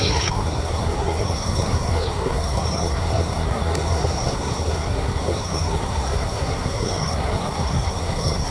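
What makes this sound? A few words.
cricket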